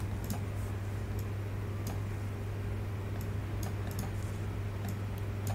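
A dozen or so light, scattered clicks from a computer mouse and keyboard, over a steady low electrical hum.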